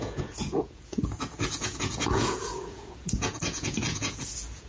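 A coin scraping the latex coating off a scratch-off lottery ticket in quick, faint strokes, with a short pause about three seconds in.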